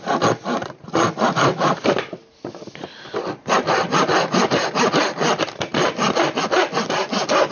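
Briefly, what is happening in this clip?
Hand saw with a coarse, pull-cutting pruning blade sawing through a strip of wood in quick back-and-forth strokes.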